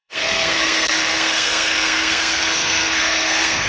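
Electric angle grinder running steadily at a constant pitch.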